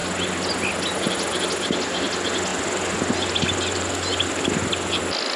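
Black kites calling faintly from high overhead: scattered short, thin, high notes, clustered in places, over a quiet outdoor background.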